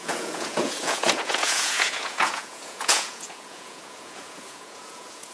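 Handling noises as cookie dough is scooped out of a plastic mixing bowl by hand: irregular rustling and scraping with a few light knocks on the counter. About three seconds in, it goes quiet apart from a faint steady tone while the dough is rolled into a ball.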